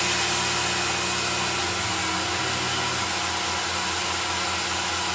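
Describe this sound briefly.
Tormach PCNC mill's spindle running while a small end mill cuts aluminium.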